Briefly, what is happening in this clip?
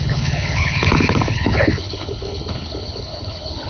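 A rooster crowing in the background.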